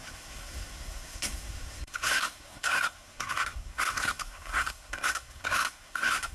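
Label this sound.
knocking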